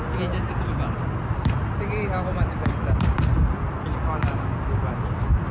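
A volleyball being struck in a pepper drill: about six sharp slaps of hands and forearms on the ball at irregular intervals, three of them in quick succession midway, over a steady low background rumble.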